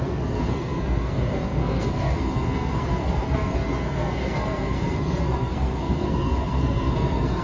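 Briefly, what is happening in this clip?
Alstom Movia R151 metro train running at steady speed, heard from inside the car: a continuous low rumble of wheels on rail with a steady whine from the electric drive above it.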